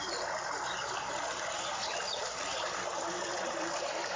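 Water gushing from an irrigation outlet into a concrete channel, a steady rushing splash.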